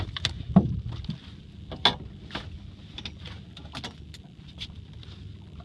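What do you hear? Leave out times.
Water splashing as a hooked redfish is netted at the side of the boat.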